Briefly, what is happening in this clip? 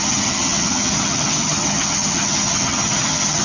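Turbine helicopter running on the ground with its rotor turning: a loud, steady high whine over rushing rotor noise.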